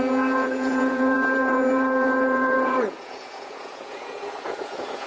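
A loud steady pitched tone, horn-like, holds for about three seconds, sags in pitch and cuts off. It gives way to the quieter steady running noise of asphalt paving machinery.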